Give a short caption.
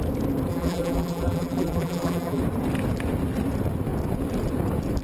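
Mountain bike being ridden at speed: steady rolling noise with a steady hum and wind buffeting the microphone.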